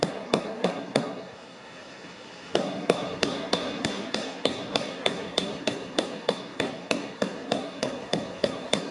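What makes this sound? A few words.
hammer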